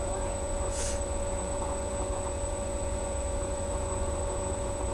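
Steady low rumble and electrical hum with a constant thin high whine: background noise with no distinct sound event. A brief faint hiss comes about a second in.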